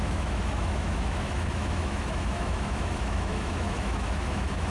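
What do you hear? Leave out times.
Steady rain falling on wet pavement, over a constant low rumble.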